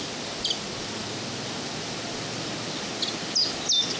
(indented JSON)
{
  "title": "Horní Orlice, Červená Voda, Česká republika - ptáčkové v lese",
  "date": "2013-07-01 15:30:00",
  "latitude": "50.06",
  "longitude": "16.80",
  "altitude": "786",
  "timezone": "Europe/Prague"
}